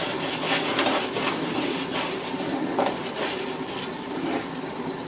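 Shaving brush working lather onto a stubbled face: faint, irregular bristly swishing strokes.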